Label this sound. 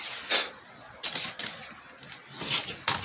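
torch, wrenches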